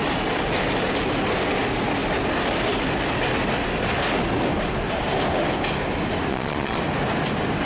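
R188 subway train running along the track: a steady loud rumble with faint clicks of the wheels passing over rail joints.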